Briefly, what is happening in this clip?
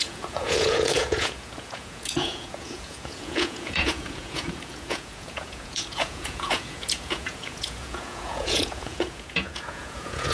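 Close-miked eating: chewing and crunching mouthfuls of cold acorn jelly rice with kimchi and vegetables, full of small wet clicks and crackles.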